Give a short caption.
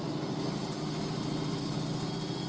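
Front-loading washing machine in its spin cycle, running with a steady hum.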